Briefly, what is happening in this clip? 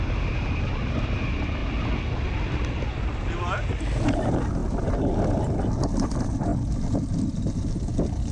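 Wind rushing and buffeting on a hang glider's wing-mounted camera microphone as the glider skims low over grass to land.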